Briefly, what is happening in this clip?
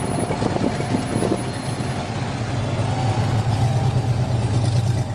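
Road traffic noise heard from inside a car in slow city traffic.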